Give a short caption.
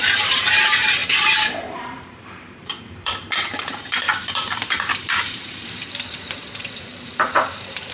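Sliced shallots and garlic frying in hot oil in a steel wok, sizzling, while a metal spatula scrapes and clicks against the pan as they are stirred.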